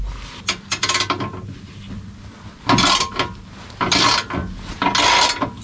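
Hand socket ratchet clicking in four short spells as it turns a skid plate bolt.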